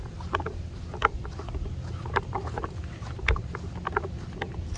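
Footsteps walking over dry bank ground, a scatter of light, irregular crunches and ticks over a low rumble.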